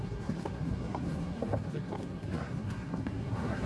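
Footsteps of several people walking on a paved sidewalk: hard shoe soles clicking irregularly over a low, steady background hum.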